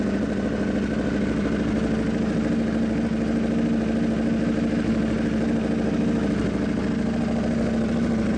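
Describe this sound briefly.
Indian FTR 1200's V-twin idling steadily through a Toce low-mount full exhaust system with its dB killer fitted.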